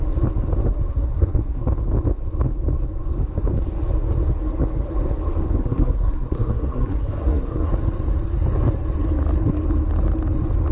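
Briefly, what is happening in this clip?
Steady low rumble of wind buffeting the microphone and tyre noise from a road bicycle riding on pavement.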